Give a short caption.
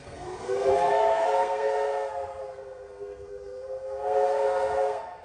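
Steam locomotive 3526's whistle blowing two long blasts, a chord of several notes that slides up in pitch as it opens.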